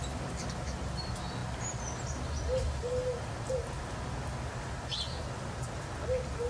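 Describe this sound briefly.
Small finches (canaries, goldfinches and greenfinches) give scattered short, high chirps while feeding.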